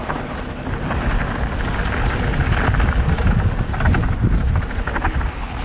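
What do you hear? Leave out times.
Wind rumbling on the microphone, mixed with tyre and bike noise from a mountain bike riding fast down a dirt trail.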